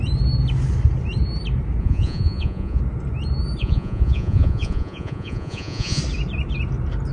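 A bird calling over and over, a short high call about once a second, turning to quicker, shorter notes in the second half. A low rumble sits underneath and drops away about five seconds in.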